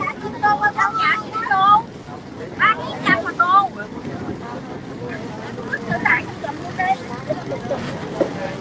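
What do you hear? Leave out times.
A tour boat's engine running steadily as it moves along the river, with people's voices heard in short snatches over it.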